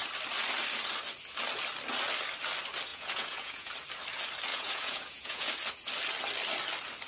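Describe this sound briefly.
Aluminium foil crinkling and rustling in irregular bursts as it is folded and wrapped by hand.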